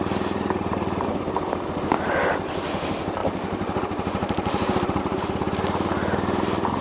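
Motorcycle engine running at low road speed with a fast, even exhaust beat, while the bike is ridden over a rough off-road track.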